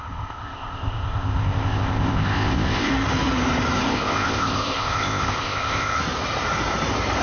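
Brightline passenger train passing at reduced speed. The lead Siemens Charger diesel locomotive's engine hum and wheel rumble build to their loudest about halfway in. The coaches' wheels rumble on the rails, then the trailing locomotive's engine passes near the end.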